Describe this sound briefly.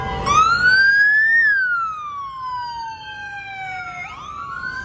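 Fire engine sirens.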